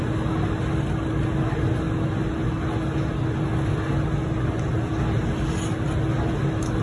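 Steady low hum and hiss of background room noise, with a faint constant tone underneath.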